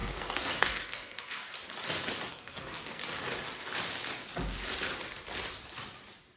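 Clear plastic packet crinkling and rustling as a folded dupatta is pulled out of it and handled: a continuous crackle that dies away near the end.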